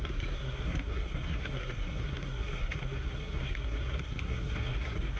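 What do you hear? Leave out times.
Helicopter in steady cruise flight, its engine and rotor noise heard from inside the cabin as a loud, steady drone.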